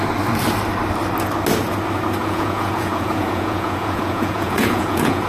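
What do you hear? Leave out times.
A long cardboard shipping box being handled on a stone floor: rustling of cardboard.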